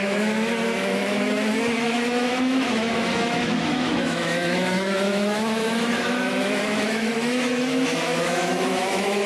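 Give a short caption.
IndyCar race cars' twin-turbo V6 engines accelerating hard, several cars in turn: the pitch climbs and drops back at each upshift, again and again. Loud and continuous.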